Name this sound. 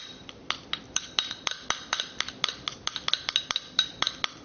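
spoon and bowl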